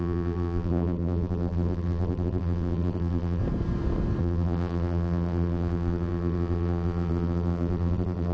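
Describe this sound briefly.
2011 Kawasaki ZX-10R's inline-four engine, heard from on board at highway speed. It runs at a steady pitch.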